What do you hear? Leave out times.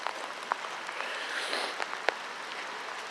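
Footsteps walking over grass strewn with dry fallen leaves: scattered light crunches and clicks over a steady soft hiss.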